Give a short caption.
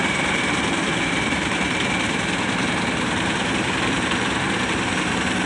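Self-propelled combine harvester cutting a standing wheat crop, its engine and threshing machinery running steadily and growing louder as it comes closer.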